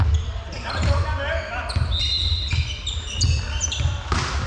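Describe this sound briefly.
Indoor volleyball play in a reverberant sports hall: players calling out to each other, the ball being struck and bouncing on the floor, and several short, high squeaks.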